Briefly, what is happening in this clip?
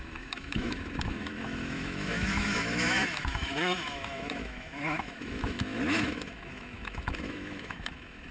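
An off-road vehicle's engine revving up and down over rough ground, its pitch rising and falling constantly, with repeated clattering knocks throughout.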